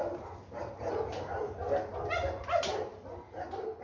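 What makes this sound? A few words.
dog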